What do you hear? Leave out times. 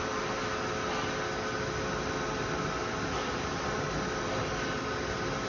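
Daewoo Puma 8 CNC turning center running a program, its tool turret traversing: a steady machine hum with several held whining tones.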